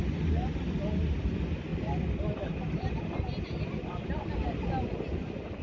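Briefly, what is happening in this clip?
Wind rumbling on the microphone, with indistinct chatter from people standing nearby.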